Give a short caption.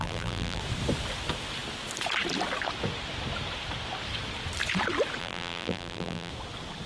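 Canoe paddle strokes in calm river water.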